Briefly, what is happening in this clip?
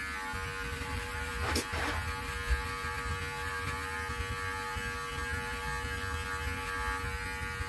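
Electric beard clippers running with a steady buzzing hum as they cut through a long beard.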